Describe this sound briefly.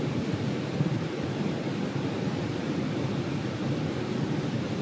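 Steady, even rushing noise with no distinct events or tones.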